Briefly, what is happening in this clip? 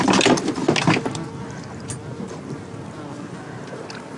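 Rustling and clatter of small objects being handled, loudest in two stretches.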